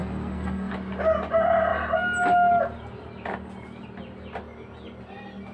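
A rooster crows once, starting about half a second in: a call of roughly two seconds that ends on a held note. A few light clicks follow as the plastic throttle-grip housing on a motorcycle handlebar is pressed and fitted together.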